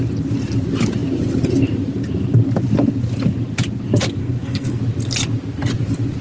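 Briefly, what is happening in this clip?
A scouring sponge and hand scrubbing grimy, wet debris on a sign face, making irregular rasping scrapes and wet crunches, with a low steady hum underneath.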